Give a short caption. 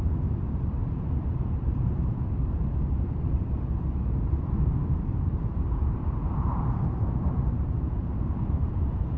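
Interior running noise of a JR West N700 series 5000 (N700A) Shinkansen car travelling at a steady speed: a loud, even, low rumble from the wheels and rails.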